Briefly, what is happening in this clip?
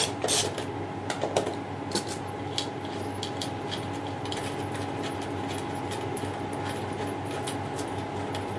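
Steel stator bolts on an LG direct-drive washing-machine motor being undone with a 10mm spanner.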